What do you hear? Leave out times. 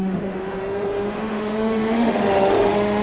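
Toyota Corolla WRC rally car's turbocharged four-cylinder engine at full throttle on gravel stages, the revs climbing and dropping again and again through gear changes, over the crunch and rush of the car on loose gravel.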